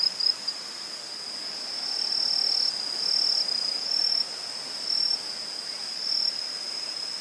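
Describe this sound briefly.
Singing insects in autumn, a continuous high-pitched chirring.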